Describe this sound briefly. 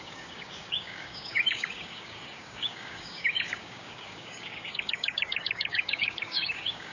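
Songbirds chirping and singing, with rapid trills in three longer bursts, over a steady faint hiss.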